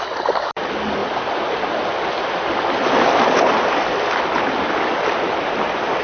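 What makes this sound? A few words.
stream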